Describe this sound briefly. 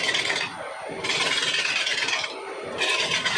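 Wood lathe running with a turning tool cutting the spinning wood, a steady hissing scrape over the hum of the lathe.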